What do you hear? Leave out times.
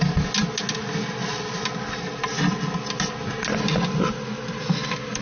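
Plastic 3D printer body being handled, with scattered light clicks and taps at irregular intervals over a steady faint hum.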